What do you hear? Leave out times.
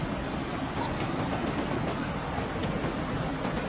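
Steady rush of a small cascade pouring over rocks into a stream pool.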